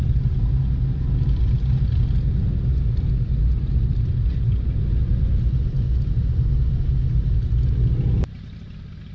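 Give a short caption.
Motorcycle engines rumbling in a slow procession, heard from inside a following vehicle.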